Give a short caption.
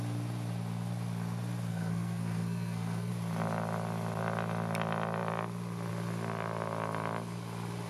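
Heavy diesel engine running at a steady speed under load.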